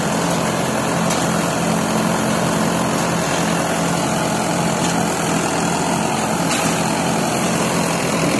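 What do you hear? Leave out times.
Trakstar 550 tractor's diesel engine running steadily while it tows and powers a round baler through straw, the engine and the working baler making one continuous mechanical noise.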